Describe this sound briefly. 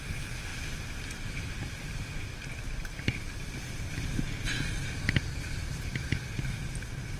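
Wooden dog sled gliding over a snow trail: a steady runner hiss over a low rumble, with scattered sharp clicks from the moving sled.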